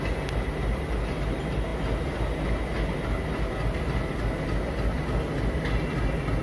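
Suburban electric local train running along the line: a steady rumble of wheels on rail with a few faint clicks and a thin steady high tone.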